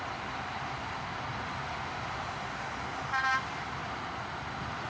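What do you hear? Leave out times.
Shantui DH17C2 crawler bulldozers' diesel engines running under load as they push mud, a steady noisy rumble.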